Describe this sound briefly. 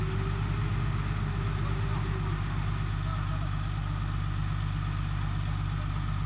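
Heavy construction machine's engine running steadily at even revs: a continuous low drone that doesn't rise or fall.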